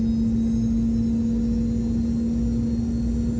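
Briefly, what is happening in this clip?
Cabin noise of a Boeing 717-200 airliner on approach.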